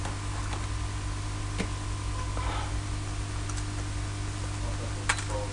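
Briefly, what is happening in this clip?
Steady electrical hum with a faint high-pitched whine, and a few small sharp clicks and taps scattered through it.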